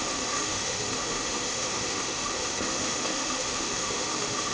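Steady faint hiss of food simmering in a pan on a gas stove, with a light clink of utensils about three seconds in.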